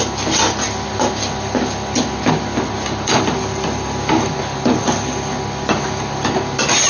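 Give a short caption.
Steel spatula scraping and knocking against a metal kadhai as a thick onion-garlic-chilli masala paste is stirred and fried.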